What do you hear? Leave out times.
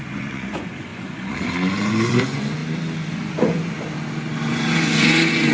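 Straight-piped, tuned 5.9 Cummins turbo-diesel in a Dodge Ram 2500 revving hard while the truck spins donuts.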